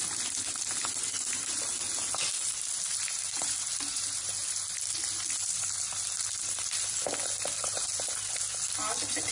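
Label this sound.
frying food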